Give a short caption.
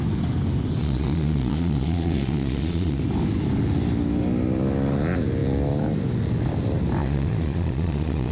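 Motocross bikes' engines running hard and revving, the pitch rising and falling as they accelerate and shift, loud, with four brief dropouts to silence.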